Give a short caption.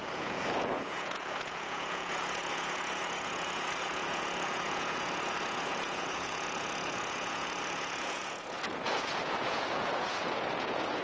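Motorbike engine running steadily while riding along a road, with wind rushing over the microphone.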